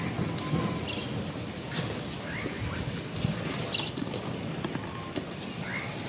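Outdoor ambience: a steady low rumble with a few short, high bird chirps scattered through it, the clearest about two and three seconds in.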